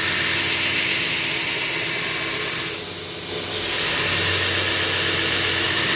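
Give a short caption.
Steel knife blade held in a grinding jig and pressed against the abrasive belt of a running belt grinder, grinding the bevel: a loud steady hiss.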